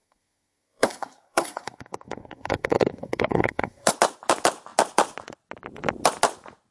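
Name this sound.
pistol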